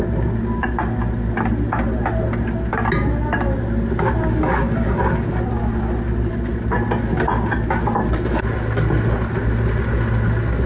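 Spatula tapping and scraping against a bowl and a nonstick pot while diced onion and potatoes are stirred: irregular light clicks, over a steady low hum.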